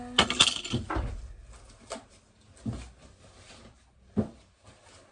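Front entrance door swinging shut on its overhead closer and latching with a sharp bang about half a second in, followed by a few scattered soft thumps and rustles of things being handled.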